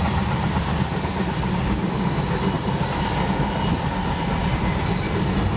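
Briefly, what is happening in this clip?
Freight cars of a long mixed freight train rolling past close by: a loud, steady rumble and clatter of steel wheels on the rails.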